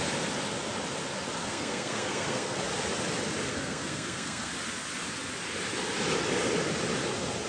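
Ocean surf washing over a kelp-covered shore: a steady rush of water that swells once near the end.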